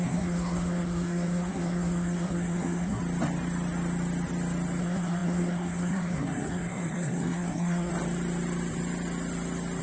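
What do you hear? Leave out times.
An engine running steadily with a constant low hum and no change in speed.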